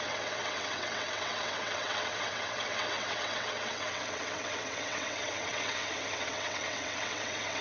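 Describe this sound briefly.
Milling machine running steadily, its small end mill cutting into a solid aluminium block.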